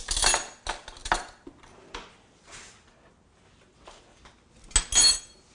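Metal kitchen utensils clattering in a drawer as it is rummaged through, in a few quick bursts over the first second and a half. A louder metallic clatter with a brief ring follows about five seconds in.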